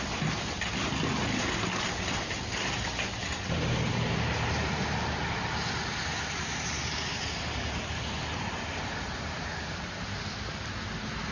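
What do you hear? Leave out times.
Steady rain with cars driving on the wet road, tyres hissing through the water.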